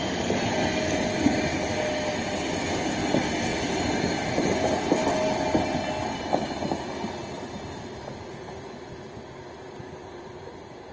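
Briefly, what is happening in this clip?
Passenger coaches rolling past on the rails.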